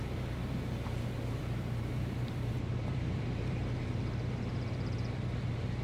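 A steady low hum under an even hiss, unchanging throughout, with no clear putter strike. A faint, rapid high ticking sounds briefly about two-thirds of the way in.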